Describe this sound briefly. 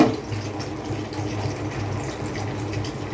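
Oats chapatti batter frying in oil in a nonstick frying pan, sizzling steadily. A few sharp knocks come over the sizzle.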